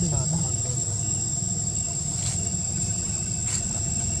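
A steady, high-pitched insect drone of one unbroken tone, over a low background rumble.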